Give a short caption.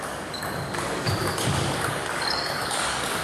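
Table tennis rallies: the ball clicks off paddles and table in quick back-and-forth exchanges, each hit ringing briefly in the hall.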